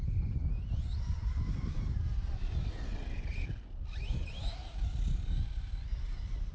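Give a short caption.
Battery-powered RC car's electric motor whining, rising and falling in pitch several times as it speeds up and slows across the grass, over a steady low rumble of wind on the microphone.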